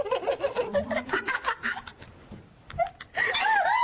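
Young women giggling and laughing in quick bursts, dying down about two seconds in, then a high voice speaking near the end.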